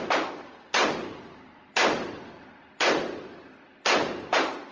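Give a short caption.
Semi-automatic firearm fired about twenty times in an unhurried string, some shots in quick pairs. Each shot is a sharp crack with a long echoing tail off the walls of an indoor range.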